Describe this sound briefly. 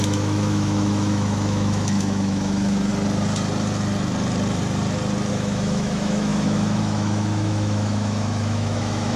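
Walk-behind petrol lawn mower engine running steadily at full speed while mowing grass, with slight dips in its low hum now and then.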